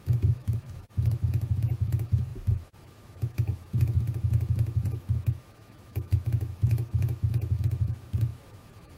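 Computer keyboard typing in about five bursts of rapid keystrokes, with short pauses between them.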